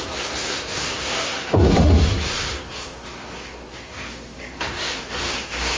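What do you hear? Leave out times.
Hand sanding of a wooden closet door frame: rapid, scratchy back-and-forth rubbing strokes.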